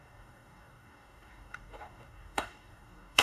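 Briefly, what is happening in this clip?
Plastic of a Dyson DC17 cyclone housing giving three sharp clicks as it is forced and twisted against its internal snap clips.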